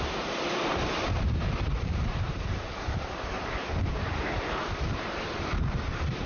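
Bombardier Global 6000 business jet's twin turbofans on take-off and climb-out, a steady jet noise. Strong wind buffets the microphone with an uneven low rumble.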